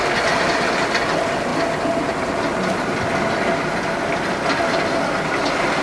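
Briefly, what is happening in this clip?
Heavy rain beating on a window pane: a steady rushing patter, with a faint steady hum underneath.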